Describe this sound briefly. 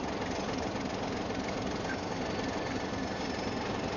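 Diesel engine of a Baldwin DS-4-4-1000 switcher locomotive running steadily as it pulls a string of tank cars, heard close beside its long hood, mixed with the rumble of wheels on rail.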